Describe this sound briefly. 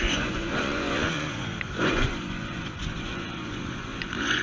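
Motocross bike engine heard close up from on the bike, revving up and down continuously as it is ridden hard over the track, its pitch rising and falling with throttle and gear changes.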